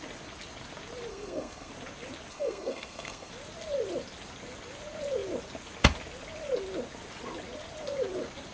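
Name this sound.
bird, trowel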